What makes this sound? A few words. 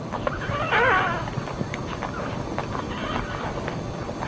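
puppy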